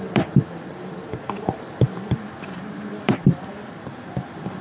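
Sharp clicks at a computer, coming as two quick double clicks: one about a third of a second in and another just past three seconds in. A few fainter ticks and a faint steady hum lie underneath.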